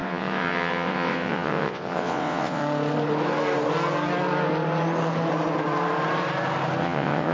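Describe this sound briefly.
Several modified VW Golf hatchback stock cars racing together on a dirt track, their engines revving up and falling back over and over, with the engine notes of different cars overlapping.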